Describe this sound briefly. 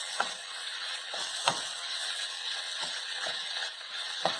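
Marinated chicken pieces sizzling in a nonstick frying pan, a steady sizzle that is not that loud because the pan is on ordinary stove heat rather than high wok heat. The chicken is stirred and turned with a spatula, which makes frequent clicks and scrapes against the pan.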